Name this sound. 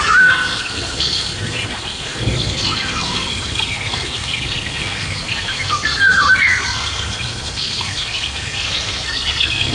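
bird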